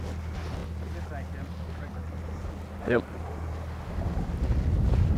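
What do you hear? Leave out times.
Outboard motor running steadily at low speed, a low even hum.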